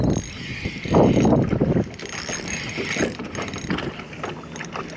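Fishing reel being wound in with a hooked fish on the line, the reel mechanism clicking and whirring, mixed with irregular knocks and a louder noisy burst about half a second in.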